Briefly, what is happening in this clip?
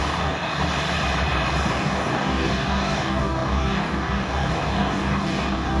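Camera drone's propellers whirring steadily.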